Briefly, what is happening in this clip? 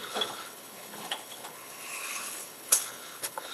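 Light metallic clicks and clinks of an outer pinion bearing being worked loose and pulled by hand from a differential housing.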